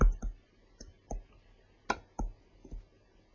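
Stylus clicking against a tablet screen while handwriting: a series of short, irregularly spaced light clicks.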